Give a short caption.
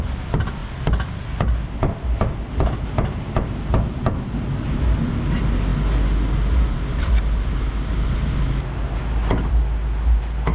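Meat cleaver chopping roast beef on a thick round wooden chopping block.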